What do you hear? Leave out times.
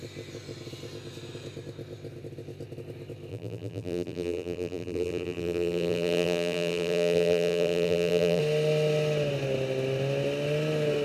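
Snowmobile engine running at low revs.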